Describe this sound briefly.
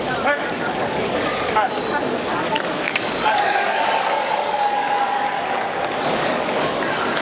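Indistinct voices and general murmur in a large hall.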